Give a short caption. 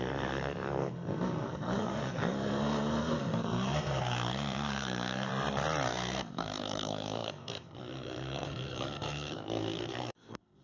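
Off-road race engines revving hard, their pitch climbing and dropping again and again as the machines accelerate, shift and pass.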